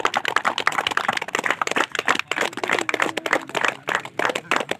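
A group of people applauding: many quick, overlapping hand claps.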